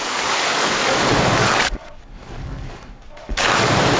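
Pool water splashing and churning, growing louder, then briefly muffled to a low rumble, then a heavy splash as a person plunges into the pool, the spray hissing as it falls back.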